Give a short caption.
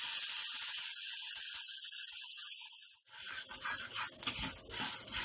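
Lemon juice poured into hot tempering oil in a kadai.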